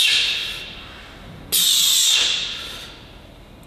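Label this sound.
breathing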